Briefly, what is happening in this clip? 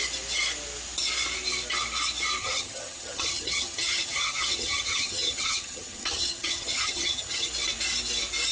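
Long metal spoon stirring and scraping chopped vegetables around a large aluminium pot, with repeated short scrapes against the metal, while the oil sizzles underneath as the vegetables fry.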